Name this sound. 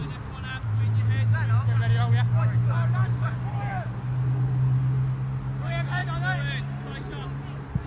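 engine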